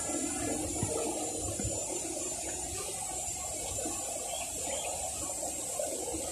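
LYZRC L900 quadcopter's brushless motors buzzing steadily while flying overhead at a distance, over a steady high-pitched hiss.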